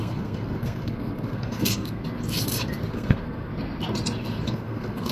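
An orange half being squeezed by hand over a mug: a few faint, short squishing and crackling sounds of the peel and pulp.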